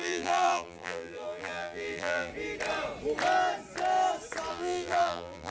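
A crowd of men chanting a slogan in unison in a steady rhythm, with hand claps between the shouted phrases.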